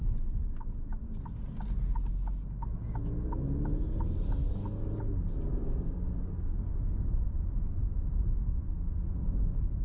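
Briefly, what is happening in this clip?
Cabin sound of a 2022 Alfa Romeo Giulia Veloce's 2.0-litre turbocharged four-cylinder engine driving along with steady road noise.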